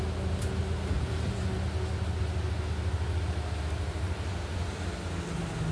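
New Flyer XD40 diesel transit bus running, its engine and drivetrain heard as a steady low drone from inside the passenger cabin. The engine note shifts slightly about four and a half seconds in.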